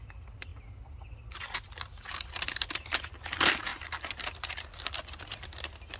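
Plastic sleeve of an MRE flameless ration heater crinkling as it is handled and unfolded. The crinkling starts about one and a half seconds in, after a few light clicks.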